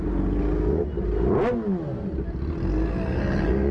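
Vehicle engines running slowly in traffic, with one quick rev and a sharp exhaust pop about one and a half seconds in, the revs falling back straight after.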